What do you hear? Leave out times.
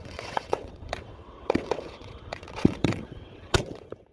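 Consumer fireworks going off all around: an irregular, rapid string of bangs and pops, near and far.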